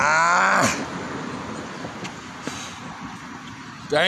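A man's loud, drawn-out groan of exertion, about a second long and falling in pitch, as he catches his breath bent over after a set of pull-ups.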